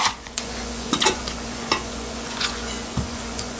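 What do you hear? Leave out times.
Kitchen knife slicing a peeled potato into thick chunks on a wooden cutting board: a handful of separate chops as the blade knocks the board, with lighter clicks as the pieces are moved into a stainless steel pot.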